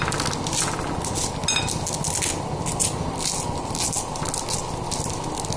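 Fresh green corn kernels being pushed off the cob with a thumb, snapping loose and dropping into a plate of kernels: a quick, irregular series of faint clicks and crackles.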